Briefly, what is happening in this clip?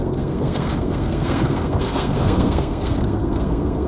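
Steady low rumble of engine and road noise inside a car's cabin while riding.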